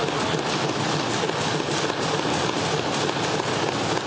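Legislative chamber din: many members thumping their desks and clapping, with voices mixed in. It is a steady, dense wall of noise, louder than the speech around it.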